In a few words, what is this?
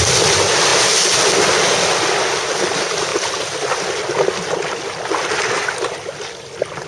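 personal watercraft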